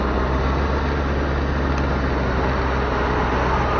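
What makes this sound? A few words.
motorcycle engine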